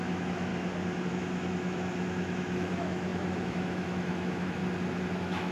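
A steady machine hum with a hiss, even in level throughout, and one faint click near the end.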